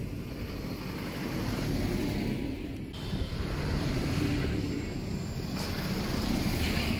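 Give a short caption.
Farm tractor engines running as the tractors pass one after another along a road, the sound swelling and easing as each goes by.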